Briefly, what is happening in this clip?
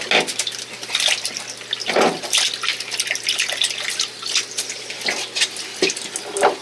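Gloved hands spiking and handling a freshly caught fish on a wet boat deck, the ikejime kill: irregular wet clicks, taps and drips.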